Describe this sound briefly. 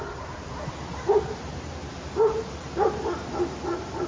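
Dog barking.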